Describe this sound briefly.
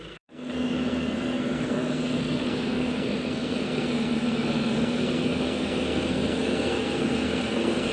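Heavy diesel engine of earthmoving machinery running steadily.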